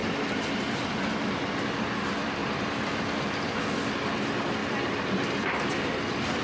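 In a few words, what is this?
ambient noise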